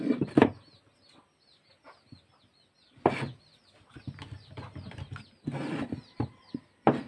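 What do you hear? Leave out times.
Irregular clicks and knocks of hands handling a switched-off wood router, its cutter and a wooden gauge piece on a plywood workbench while the bit is being set up, with a few sharper knocks now and then.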